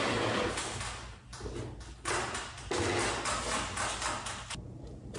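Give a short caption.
Wooden desk frame being handled and shifted on a wooden workbench: rubbing and scraping in two spells.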